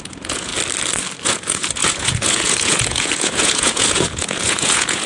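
Clear plastic garment bags crinkling and crackling as hands sort through and press on a stack of packaged clothes, with a few sharper snaps.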